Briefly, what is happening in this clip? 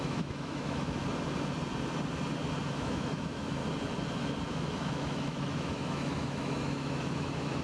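Small ultralight aircraft engine and propeller droning steadily at constant power in low, slow flight.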